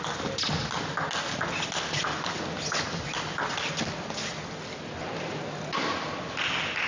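Table tennis rally: the ball clicks back and forth off rackets and table about four times a second for some five seconds. About five and a half seconds in, crowd applause rises.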